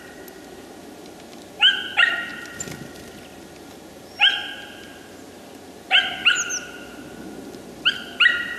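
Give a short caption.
Short, sharp animal calls.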